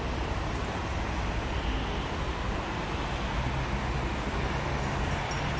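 Steady broad rumble of airport jet noise, with a faint high whine and a low hum from a jet's engines coming in about five seconds in.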